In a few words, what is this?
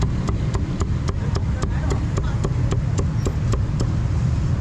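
cleaver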